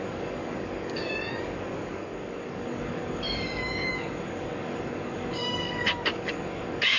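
Kitten meowing: three short, high-pitched meows about two seconds apart. About six seconds in, a rapid run of sharp clicks starts and gets louder toward the end.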